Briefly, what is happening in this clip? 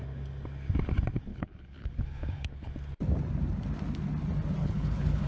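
Fishing boat's engine running steadily under way, a low drone with wind and water rushing past.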